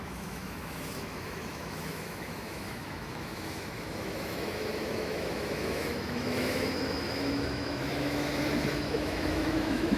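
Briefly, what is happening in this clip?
TTC streetcar in motion, a steady rumble of wheels on rail.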